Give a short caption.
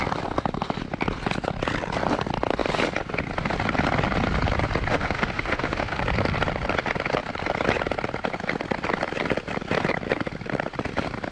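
Nordic touring skates gliding over natural lake ice, the long blades hissing and crackling on the ice surface without a break.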